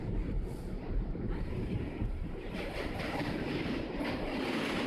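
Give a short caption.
Interior of a New York City Subway R62 car running through the tunnel: a loud, continuous noise of wheels on rails and car body rattle.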